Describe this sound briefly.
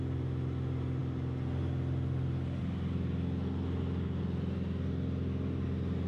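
Piston engine and propeller of a small aircraft in cruise, heard inside the cabin as a loud, steady, even drone.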